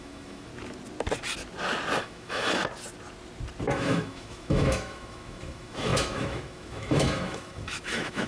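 A cat wrestling with a metal-framed step stool, its claws and teeth on the chrome leg and the frame shifting on the wooden floor: irregular scrapes and rattles starting about half a second in, with one sharp click about two and a half seconds in.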